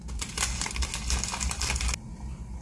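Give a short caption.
A pot of instant noodles boiling with a steady hiss.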